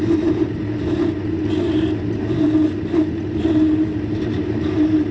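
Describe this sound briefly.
Wood lathe running with a steady hum while a skew chisel cuts a spinning mahogany spindle, an uneven scraping, shaving sound as the ball is shaped.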